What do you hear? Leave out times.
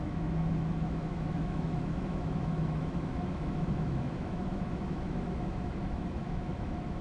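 Steady flight-deck noise of a Boeing 787 taxiing, an even rumble of the idling engines and the air-conditioning.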